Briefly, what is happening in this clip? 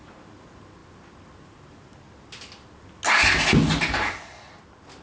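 Honda CX500 V-twin electric start on choke after about five months unused.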